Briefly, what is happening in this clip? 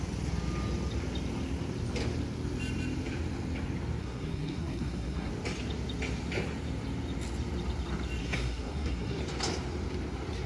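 Caterpillar 320-series hydraulic excavators running their diesel engines at work, with a steady low rumble and an occasional clank.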